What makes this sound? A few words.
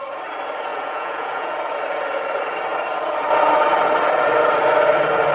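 crowd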